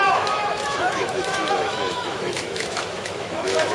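Spectators' chatter: several voices talking at once in a crowd, with a few short sharp clicks in the second half.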